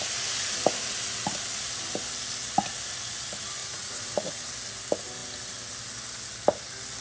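Marinated chicken thighs and sliced onions sizzling in a hot nonstick frying pan just after going in, a steady hiss that eases slightly over the seconds. A cooking spoon knocks against the pan about ten times.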